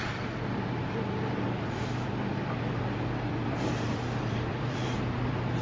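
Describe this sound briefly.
A steady low hum, with a few short irregular noises as a plate-loaded hip thrust machine is worked through its reps.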